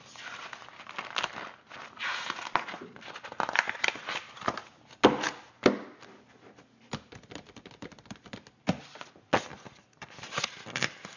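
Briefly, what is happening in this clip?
Paper sticker sheets handled by hand: irregular rustling and crinkling as the sheets are shuffled and laid out and stickers are picked at and peeled off. A few thumps come among the rustles.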